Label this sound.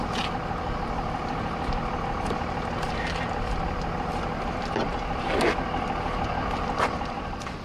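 engine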